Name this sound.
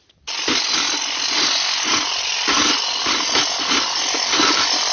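bucket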